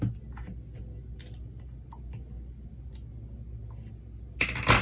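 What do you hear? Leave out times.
Sharp clicks and taps of a small plastic-capped resin bottle being handled on a granite countertop as its cap and seal are worked open.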